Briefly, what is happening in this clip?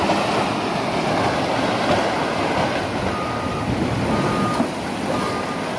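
Rock slide coming down a quarry face.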